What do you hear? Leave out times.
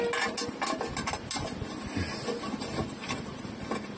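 Hands handling a pickup's steel rear differential cover against the axle housing: scattered light metal clicks and taps with rustling. There are a few louder scraping rustles, the last as the camera itself is moved and handled.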